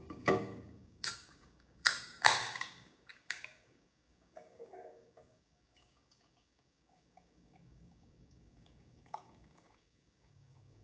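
An aluminium beer can and a glass being handled, with a few sharp clicks and a hiss as the can is cracked open. Then beer is poured from the can into a tulip glass, a low steady pouring sound that grows near the end.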